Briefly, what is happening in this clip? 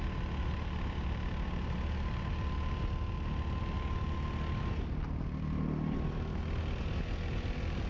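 Racing kart engine running on track, heard from on board, loud and continuous.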